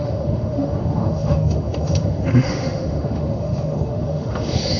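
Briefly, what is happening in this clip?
Freight train of covered grain hopper cars rolling slowly past: a steady low rumble with a few sharp clicks.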